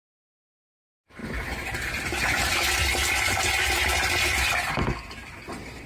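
Water rushing into a black plastic rooftop water storage tank. It starts suddenly about half a second in and runs loud before easing off, with a single knock about four and a half seconds in.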